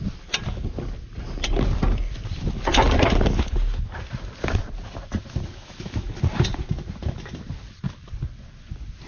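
Grass rustling and crackling under a person's hands and knees as they crawl, with camouflage clothing rubbing against a body-worn camera and irregular soft knocks of hands on the ground. There is a denser burst of rustling about two and a half seconds in.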